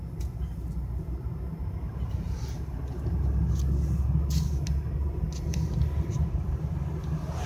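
Low rumble of a car driving on the road, heard from inside the cabin. It starts abruptly, grows louder about two and a half seconds in, and has a few faint clicks over it.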